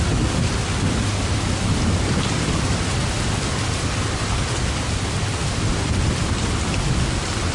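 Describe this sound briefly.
Steady rain.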